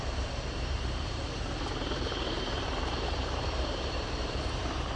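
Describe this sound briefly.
Boeing P-8A Poseidon's twin CFM56-7B turbofan engines running at low taxi power: a steady rumble under a high whine.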